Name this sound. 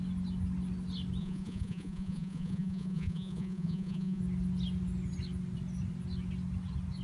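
bird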